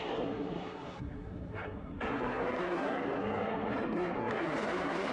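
Yasur volcano erupting: a steady roar of gas and spattering lava from the vent, which surges sharply louder about two seconds in.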